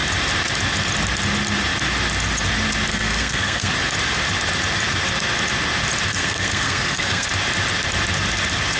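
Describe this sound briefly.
Steady hiss of an electric fan.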